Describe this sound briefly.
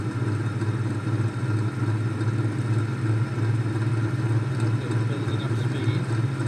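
Spin drier of a vintage Rolls Rapide twin-tub washing machine running empty.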